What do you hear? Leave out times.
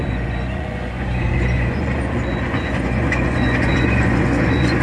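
Heavy diesel earthmoving machinery running steadily, its engine note dropping briefly a few times.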